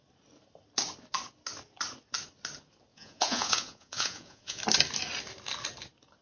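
Crisp fried pani puri shells crunching as they are cracked open and chewed: a quick run of sharp cracks about a second in, then longer bursts of crunching about three and five seconds in.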